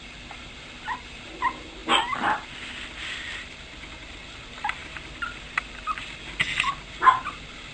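Pomeranian puppy giving a series of short, high-pitched yips and whimpers, a dozen or so scattered through, some in quick pairs.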